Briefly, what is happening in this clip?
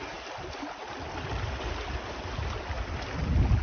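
Wind buffeting the microphone over the wash of the sea on a sailing yacht under way.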